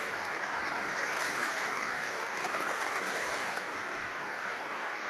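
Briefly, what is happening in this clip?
Fast-flowing river water rushing steadily.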